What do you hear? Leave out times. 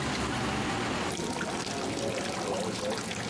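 Fountain water splashing and running onto stone in a steady hiss.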